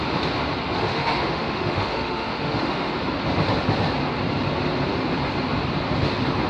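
KRD diesel railcar running along the line at speed, a steady rumble of wheels on rail and diesel engine, heard from the rear cab, with a few faint rail clicks.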